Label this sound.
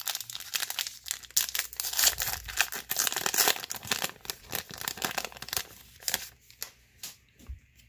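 card pack wrapper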